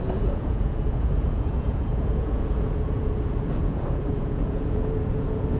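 City street ambience: a steady rumble of traffic, with a steady hum joining in about two seconds in.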